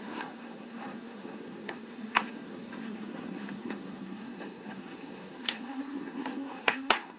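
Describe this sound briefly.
Scattered clicks and light knocks of small metal parts being handled as a pump-action air rifle is taken apart, over a steady low hum.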